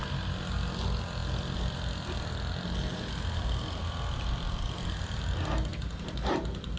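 Steady low rumble of background noise. A few short scrapes or knocks about five and a half and six and a half seconds in come from a knife cutting along the bone of a beef short rib.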